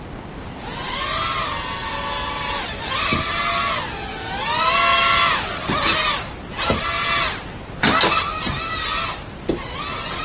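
Propel Quark micro quadcopter's small electric motors whining, starting about half a second in, the pitch rising and falling as the throttle changes. A sharp knock comes about seven and a half seconds in.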